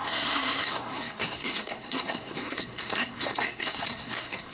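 A person quietly chewing a mouthful of cheeseburger close to the microphone: a run of soft, irregular clicks and smacks.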